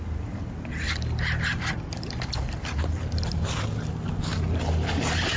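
A hooked goldline bullseye snakehead thrashing and splashing at the surface close to the bank. The splashing comes in bursts, about a second in and again near the end, over a steady low rumble.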